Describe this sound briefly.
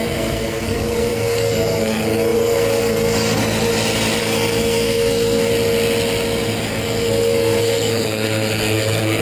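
Walkera V450D01 electric RC helicopter in flight: its motor and main rotor make a steady whine and hum at an even pitch.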